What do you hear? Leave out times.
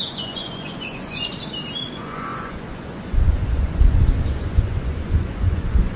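Birds chirping now and then over a steady background hiss that slowly grows louder.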